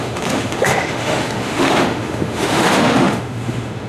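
Collapsible fabric clothes hamper rustling and swishing as a toddler moves about in it and tips it over, with a few light knocks.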